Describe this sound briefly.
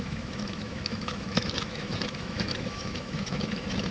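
LEGO train running on plastic track: a dense, rapid clatter of the plastic wheels and couplings over the rails.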